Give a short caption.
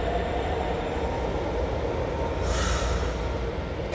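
São Paulo Metro trains in an underground station.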